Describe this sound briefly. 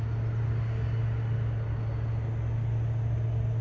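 Heavy diesel engine idling with a steady low drone.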